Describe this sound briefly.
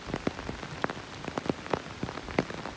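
Rain falling.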